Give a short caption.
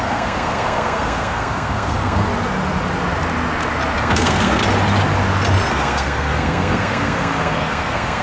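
Road traffic on a city street.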